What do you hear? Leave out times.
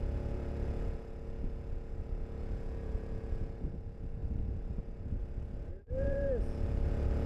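A steady engine or motor hum with a low rumble underneath.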